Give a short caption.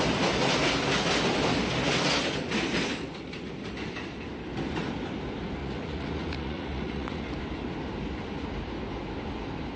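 R62 subway train pulling out of the station and running past close by, loud, with rapid clacking of wheels over the rails.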